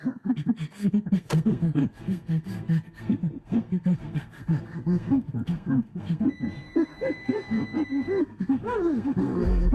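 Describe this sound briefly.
A person's rhythmic breathing sounds without words.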